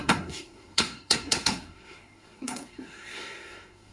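Sharp clicks and knocks of a Thermomix's steel mixing bowl and its fittings being handled: a quick run of about eight in the first two seconds, one more a little later, then a brief soft rub.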